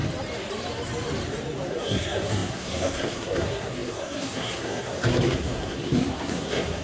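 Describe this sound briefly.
Traxxas Slash RC short-course trucks running on an indoor track, with several sharp knocks as trucks hit the boards or each other, under voices in the hall.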